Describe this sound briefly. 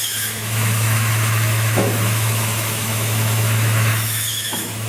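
Braher Medoc table saw running with a steady motor hum while its blade cuts through fish.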